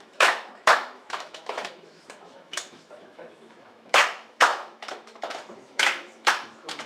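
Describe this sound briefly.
A group of singers clapping their hands in time.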